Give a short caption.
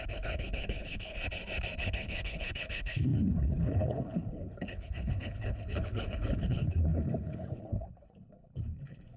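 Underwater scraping and rubbing on a boat propeller as a diver scrubs fouling off it with a scraper and scouring pad.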